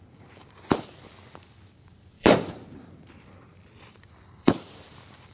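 Boom Box consumer mini canister firework shells going off: three sharp bangs about a second and a half to two seconds apart, the middle one trailing off in an echo.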